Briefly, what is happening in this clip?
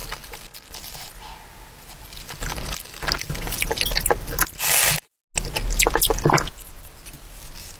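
Close-miked eating of spicy ramyeon with rice cakes and dumplings: irregular wet chewing, biting and slurping of noodles.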